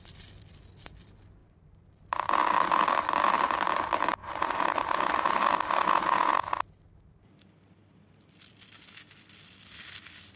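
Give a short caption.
Small plastic heart-shaped beads poured and jostled in cupped hands, clattering against one another.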